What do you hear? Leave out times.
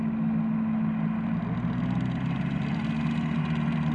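Engines of WWII tanks working over dirt: an M24 Chaffee, with its twin Cadillac V8s, climbing a mound, and an M4 Sherman driving past. The engines run loudly throughout, and their pitch dips and rises several times as they are throttled up and down.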